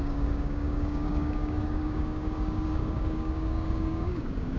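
Motorcycle engine running at a steady cruise, its note climbing slowly under light throttle, then dipping briefly about four seconds in, as on a gear change or throttle roll-off. Wind and road rumble run underneath.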